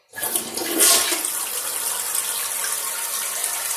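1989 Kohler Wellworth toilet flushing with its siphon jet blocked. Water rushes in about a third of a second in, loudest about a second in, then settles into a steady rush as the water swirls around the bowl.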